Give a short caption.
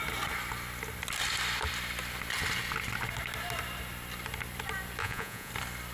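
Inline hockey play: sharp clacks of sticks and puck on the hard rink floor, several in quick succession.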